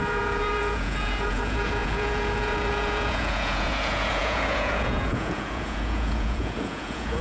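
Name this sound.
car horn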